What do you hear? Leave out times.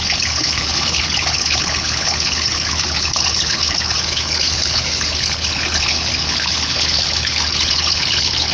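A garden pond fountain: a stream of water from a spout pouring and splashing steadily into the pond.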